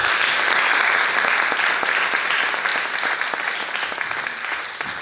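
Audience applauding, starting all at once and easing off slightly near the end.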